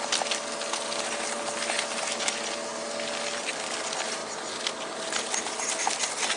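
Soapy wash mitt scrubbing a painted alloy wheel: faint wet rubbing with a fizzing crackle of suds and small ticks.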